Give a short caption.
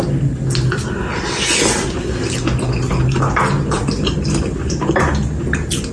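People eating spicy braised chicken stew at close range: wet chewing and slurping, with chopsticks and a spoon clicking against ceramic bowls many times. A low steady hum runs underneath.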